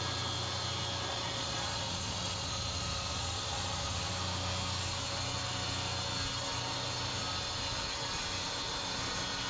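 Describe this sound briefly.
Steady mechanical whir with a high hiss from workshop machinery running.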